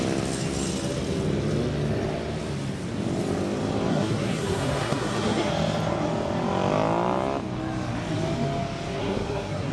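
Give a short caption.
Honda NSR250R's two-stroke V-twin engine revving up and falling back over and over.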